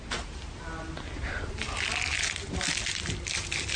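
A crumpled ball of tape crinkling and crunching as a pet bats and mouths it on the carpet, a run of quick crackles starting about halfway through.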